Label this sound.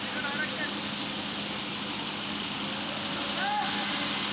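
shouting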